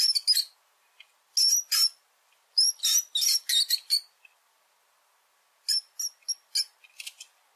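Mouse squeaking: short, high-pitched squeaks in quick runs of several, about five runs with short silent pauses between.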